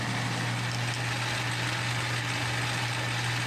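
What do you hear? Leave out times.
Metal lathe running while a carbide tool faces off a cast-iron bar.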